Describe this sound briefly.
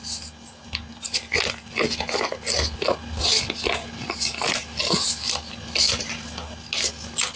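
Paper crinkling and tearing as a handmade paper blind bag is handled and opened: many short, sharp crackles in bursts with brief pauses.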